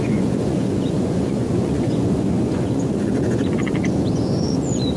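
Outdoor ambience: a steady low rush, with small birds chirping and whistling over it and two short rapid trills, one about halfway through and one near the end.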